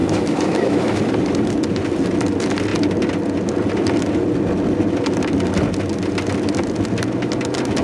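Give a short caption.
Heavy rain pattering on a car's body and windshield, over the steady drone of the car's engine and tyres on a wet road, heard from inside the cabin.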